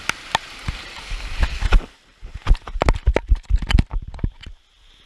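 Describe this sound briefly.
Floodwater rushing, a steady noise.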